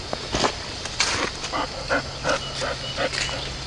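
A quick series of about seven short animal calls, faint, coming a few tenths of a second apart before stopping a little past three seconds in, over a faint steady hum.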